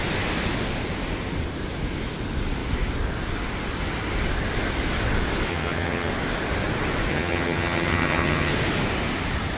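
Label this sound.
ocean waves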